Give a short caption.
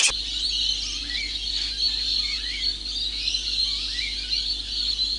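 A nature soundtrack of small animals calling: a dense chorus of many short, high chirps.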